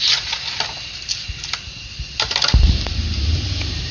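Scattered light metallic clicks and taps of bolts and a hand tool going into a Kawasaki KLX 150's magneto cover, the strongest a little past halfway, with a low hum in the second half.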